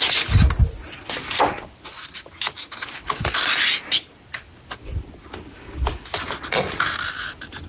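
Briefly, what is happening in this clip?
Hardcover picture book being opened and its pages turned by hand: faint paper rustles and slides, with a couple of soft low thumps as the cover and pages are laid flat.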